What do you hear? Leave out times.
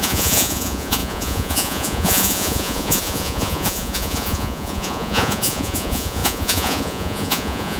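Ship-to-shore container crane machinery heard from the operator's cab: a steady low rumble with scattered clicks and knocks as the trolley runs out over the ship and the spreader lowers down into the hold's cell guides.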